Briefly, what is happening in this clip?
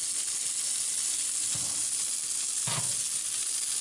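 Marinated wild turkey breast pieces sizzling steadily on a charcoal grill's wire grate. A dozen or so light knocks come from the metal tongs as the pieces are turned.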